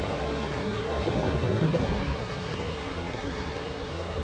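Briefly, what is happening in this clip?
Electric train crossing a railway viaduct.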